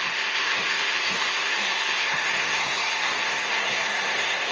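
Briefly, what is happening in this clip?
Twin rear-mounted turbofan engines of an Embraer ERJ-family jet at taxi power.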